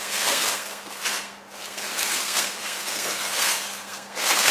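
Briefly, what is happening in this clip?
Thin clear plastic bag crinkling and rustling in irregular bursts as it is pulled and worked off a padded fabric carry case, with a few light knocks.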